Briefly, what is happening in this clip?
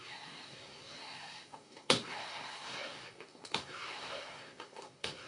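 A small paint roller rolled back and forth over a paper backscene laid on wet glue, pressing it down onto a hardboard panel.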